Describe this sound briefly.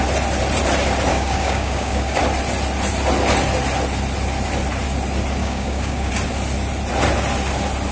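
Coir defibering machine running with husks being fed in: a steady low motor drone overlaid with irregular knocks and rattles from the husks being beaten apart.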